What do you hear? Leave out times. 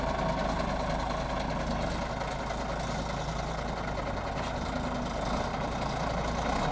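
Cummins C-Series 8.3L six-cylinder diesel in a 1994 Kenworth K300 truck running steadily at idle.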